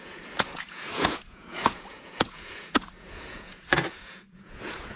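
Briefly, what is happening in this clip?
Shovel chopping into a wet, muddy creek bank, digging out a trap bed.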